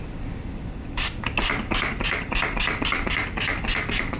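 Urban Decay All Nighter setting spray, a pump-mist bottle, spritzed onto the face in quick repeated pumps of hissing mist, about four a second, starting about a second in.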